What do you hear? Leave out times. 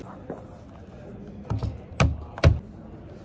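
Footsteps on a hard wood-block floor at a steady walking pace.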